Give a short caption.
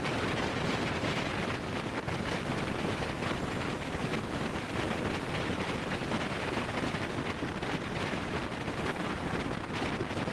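Steady rushing wind and road noise from a vehicle travelling at freeway speed, with wind buffeting the microphone.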